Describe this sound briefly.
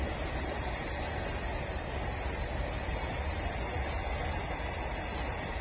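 Long, heavy coal freight train running through at speed.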